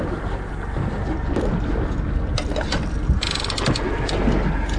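Overhead fishing reel ratcheting, with a dense run of quick clicks a little over three seconds in and scattered handling clicks. A low steady boat rumble runs underneath.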